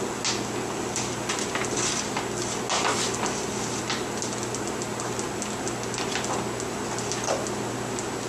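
Light, irregular clicks and taps of a plastic spoon scooping sausage crumbles from a container and knocking them into an electric mini omelet maker's egg-filled sections, over a low steady hum. The sharpest tap comes about two and a half seconds in, with a quick pair of taps near the end.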